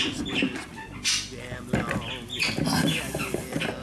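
Birds chirping and calling in short repeated notes, with a brief rustle about a second in.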